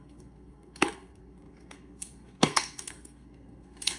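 Three sharp clicks and knocks about a second and a half apart, with a few fainter ticks, from a container of garlic powder being handled to get out powder that has hardened.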